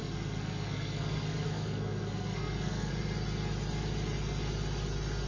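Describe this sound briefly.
Toyota 1JZ-GTE VVT-i turbocharged 2.5-litre inline-six running at a steady idle, just after it has been started.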